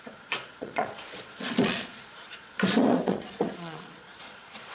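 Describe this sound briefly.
Wooden nesting-box pieces knocking and rubbing against each other and the wooden workbench as they are handled and squeezed into line: a run of short knocks and scrapes.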